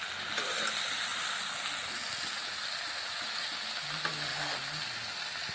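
Jackfruit pieces sizzling steadily in hot oil in a wok as they are stir-fried with a metal spatula, with a few sharp clicks and scrapes of the spatula against the pan.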